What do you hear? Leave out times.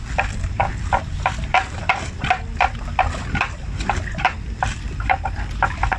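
Water buffalo grazing.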